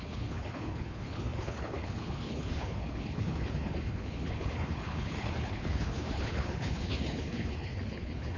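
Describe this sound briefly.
Double-stack intermodal freight cars rolling past.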